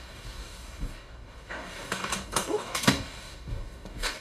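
Short knocks and clatter of kitchen things being picked up and set down as a wooden cutting board and counter are cleared, a string of sharp clicks and taps with the loudest knock about three seconds in.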